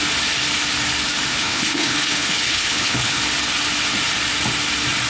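Beef liver, onion and chopped tomato sizzling steadily in hot oil in a frying pan while a spoon stirs it, with a sharp clack of the spoon against the pan about one and a half seconds in and a few softer knocks. The pan is still sizzling because the fresh tomato has not yet let out its juice.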